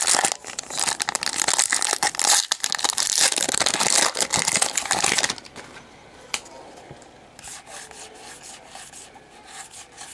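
Foil wrapper of a Donruss football card pack being torn open and crinkled for about six seconds. Then the much softer slide and flick of the cards being leafed through.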